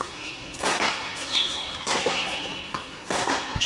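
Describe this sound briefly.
Tennis ball hits and bounces during a rally on an indoor hard court.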